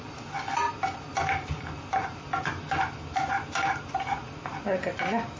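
Wooden spoon stirring cashews roasting in ghee in a ceramic-coated frying pan: irregular knocks and scrapes against the pan, about two or three a second, each with a short ring from the pan.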